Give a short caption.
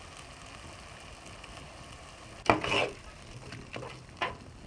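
A metal utensil knocking and scraping against a cooking pot in scattered strokes.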